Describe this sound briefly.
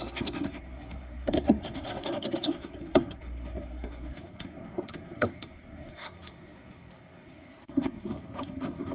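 Screws being driven with a hand screwdriver into a particleboard speaker cabinet while metal plates and parts are fitted: scraping and scratching broken by irregular sharp clicks and small knocks.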